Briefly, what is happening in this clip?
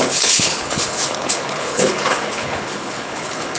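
Rough collie puppies at play, scuffling about a cardboard box and wire pen.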